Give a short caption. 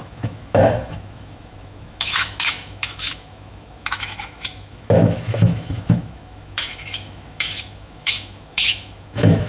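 Metal spoon and knife clinking and scraping against a bowl and cake tin as cream topping is scooped and spread onto a cheesecake.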